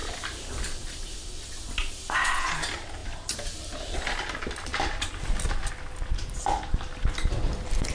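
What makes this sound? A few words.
dishes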